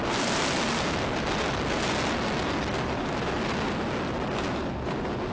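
Very loud, steady rumbling roar of the Supertech twin towers collapsing in a controlled demolition, starting suddenly near the beginning and heaviest in the low rumble.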